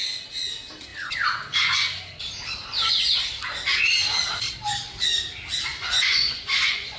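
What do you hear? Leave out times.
Parrots squawking: repeated harsh, shrill calls through the whole stretch, several with quick falling sweeps.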